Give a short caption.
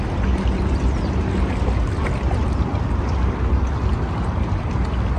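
Water sloshing and splashing steadily, with many small trickling splashes over a low rumble.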